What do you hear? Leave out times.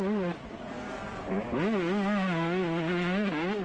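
Yamaha YZ125 single-cylinder two-stroke motocross engine heard on board at racing speed, revving up and dropping again and again as the rider shifts gears and rolls on and off the throttle.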